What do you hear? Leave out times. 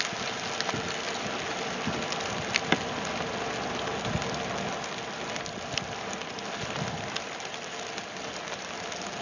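Freezing rain and sleet falling on an ice-glazed car: a steady hiss dotted with many small sharp ticks of ice pellets hitting the glass and metal, over a faint steady hum.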